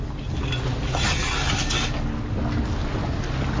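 Fishing boat's engine running steadily under wind buffeting the microphone, with choppy sea water washing against the hull; a louder rush of water about a second in lasts under a second.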